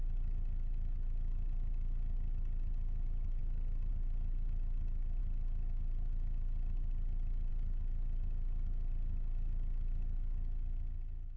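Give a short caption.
The stock B6-ZE 1.6-litre DOHC 16-valve inline-four of a 1990 Eunos Roadster idling steadily, heard close at the open engine bay.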